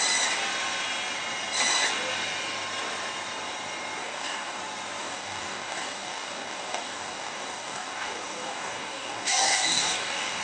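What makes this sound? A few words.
bandsaw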